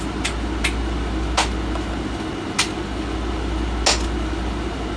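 Remote control buttons pressed one at a time, giving about nine sharp clicks at irregular intervals. The loudest comes about three-quarters of the way through. A steady low hum runs underneath.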